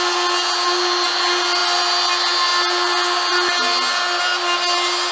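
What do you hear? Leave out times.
DeWalt trim router with a straight bit cutting a groove in MDF board, its motor running steadily at a constant pitch.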